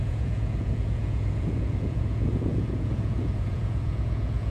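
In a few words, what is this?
ship engine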